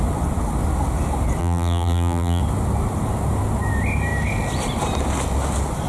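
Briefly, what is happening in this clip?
Outdoor garden ambience: a steady low rumble of breeze on the microphone.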